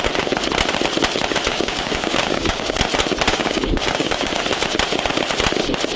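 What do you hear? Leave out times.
Several rifles firing on a firing line, shots from different shooters overlapping.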